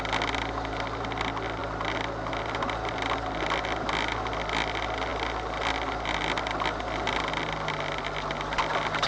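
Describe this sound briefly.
Jeep Wrangler engine running as it crawls along a wooded off-road trail.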